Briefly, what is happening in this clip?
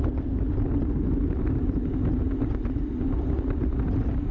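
Wind rushing over the camera microphone of a bicycle at racing speed: a steady, loud rush with a low hum beneath it.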